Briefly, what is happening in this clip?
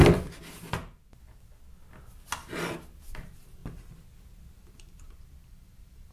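Metal hand tools handled and rubbed on a work table in a few short scraping bursts.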